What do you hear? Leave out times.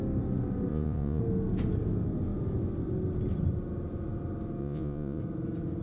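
2009 Hess Swisstrolley 3 articulated trolleybus running between stops, its electric drive whining with a pitch that slowly falls, rises and levels off with speed, over road rumble and occasional clicks and rattles.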